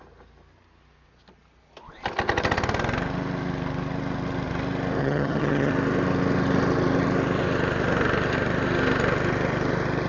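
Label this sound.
lawn mower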